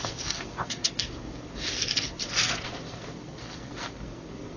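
Sheets of paper being slid and shuffled by hand: two soft rustles, with a few light ticks about a second in.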